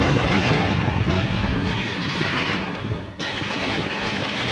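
Battle sound of gunfire and shell explosions forming a continuous loud din, which dips briefly about three seconds in.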